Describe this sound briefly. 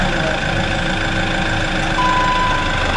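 Forklift engine idling steadily.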